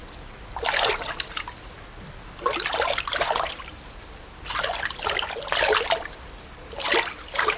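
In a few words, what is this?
water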